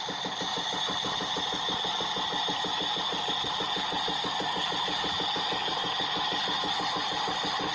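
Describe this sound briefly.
Jura Giga X3 bean-to-cup coffee machine making a cappuccino.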